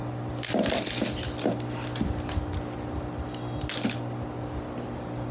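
A few light clicks and taps: a quick cluster about a second in, a couple of single ones after it, and a sharper pair near four seconds. Under them runs a faint steady hum.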